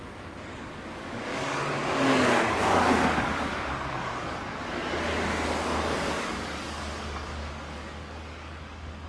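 Road traffic passing on the street: a car goes by about two to three seconds in and a second, quieter one about five to six seconds in, over a low steady hum.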